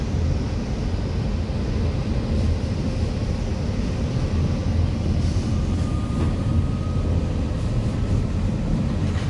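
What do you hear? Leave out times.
Inside an articulated Volvo B8RLEA city bus under way: a steady diesel engine and road rumble, with a faint whine that comes and goes and a couple of short knocks or rattles.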